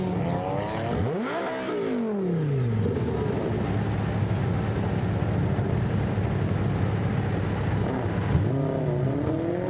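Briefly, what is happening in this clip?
Lamborghini Gallardo Spyder's V10 engine revving in repeated rises and falls of pitch.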